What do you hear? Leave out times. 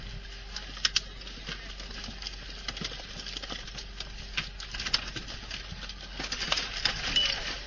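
Steady low drone of a fishing boat's engine, with a few sharp metallic knocks and clatter from gear being handled on deck.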